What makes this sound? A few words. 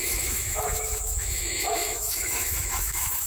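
dog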